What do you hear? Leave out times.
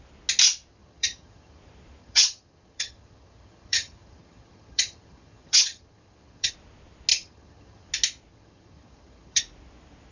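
Black-winged lovebird (Agapornis taranta) calling over and over.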